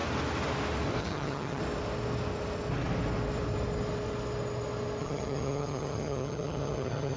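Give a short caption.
Bank of wind-making fans being shut down.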